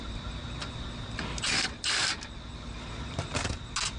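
Metal scraping and clicking as a furnace burner assembly is slid back in a rooftop unit's burner compartment: two short scrapes about one and a half seconds in, then a few sharp clicks near the end, over a steady low rumble.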